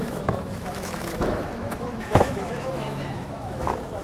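Goods being rummaged in a bin of secondhand household items: a few sharp knocks and clatters of ceramic and plastic wares, the loudest about two and a half seconds in, with people talking in the background.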